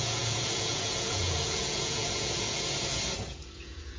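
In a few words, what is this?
water tap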